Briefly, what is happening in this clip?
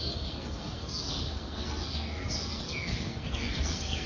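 Birds chirping.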